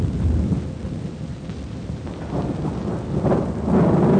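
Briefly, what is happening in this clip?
Rolling thunder over steady rain on an old film soundtrack.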